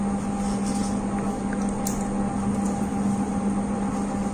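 Steady room hum with a constant low tone and an even background hiss, and a faint tick about two seconds in.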